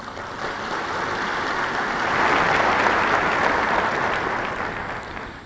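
A large audience applauding, swelling to a peak midway and dying away near the end.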